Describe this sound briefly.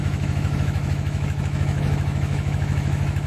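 Band sawmill running steadily, its drive giving a low drone under the noise of the blade cutting through a log.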